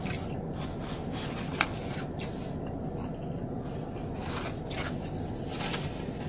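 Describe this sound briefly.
A person biting into and chewing a soft fried-fish sandwich close to the microphone, with quiet mouth sounds and a few small clicks.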